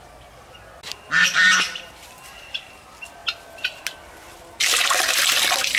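A waterfowl honks once, about one and a half seconds in, followed by a few short high clicks. From about four and a half seconds in, water runs from a tap over hands rinsing freshly picked leaves and splashes into a bowl below.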